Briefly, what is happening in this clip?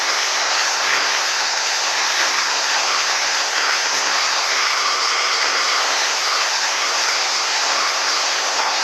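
Steady rushing of a small waterfall falling into a pool, together with a mountain stream running over stones.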